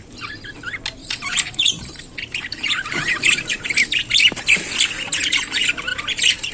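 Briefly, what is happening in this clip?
A flock of budgerigars chattering: a dense, overlapping stream of short chirps and squawks.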